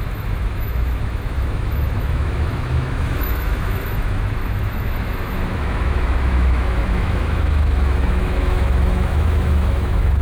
Sec., Xinsheng N. Rd., Zhongshan Dist. - Intersection corner
Intersection corner, Environmental sounds, Traffic Sound, Binaural recordings, Zoom H4n+ Soundman OKM II
Zhongshan District, Taipei City, Taiwan, February 2014